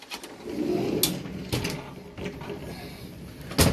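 Motorhome bedroom's sliding door being pulled shut: a rolling noise along its track for a couple of seconds with small clicks, then a sharp knock near the end as it closes.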